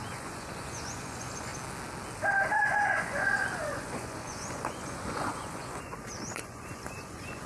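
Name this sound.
rooster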